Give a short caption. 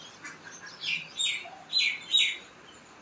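Small birds chirping in quick runs of high notes, coming in several bursts.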